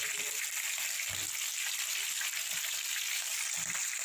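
Hot oil sizzling and crackling steadily in a frying pan as pieces of bird meat fry, with a couple of soft low knocks, about a second in and near the end.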